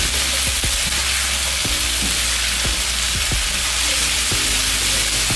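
Diced sweet potatoes, carrots, onion and celery sizzling steadily in oil in a skillet while being stirred with a silicone spatula, which scrapes and taps against the pan every second or so.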